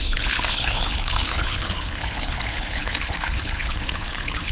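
Water pouring and trickling as basmati rice is washed in a steel bowl: water poured in from a plastic jug, then the cloudy rinse water tipped out of the bowl onto the ground.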